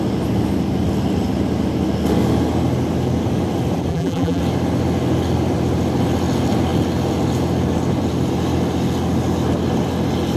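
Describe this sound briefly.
GE diesel-electric locomotive No. 4044's engine running under power as the train pulls away and gathers speed.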